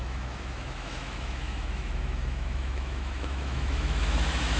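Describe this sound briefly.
Road traffic noise: a steady low rumble with a hiss that dips briefly.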